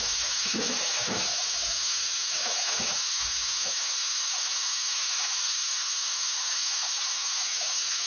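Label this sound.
simmering pot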